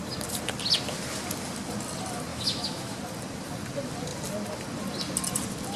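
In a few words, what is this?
animal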